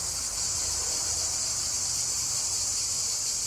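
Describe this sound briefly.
Dense chorus of cicadas buzzing steadily, an even high hiss with no breaks, over a low rumble.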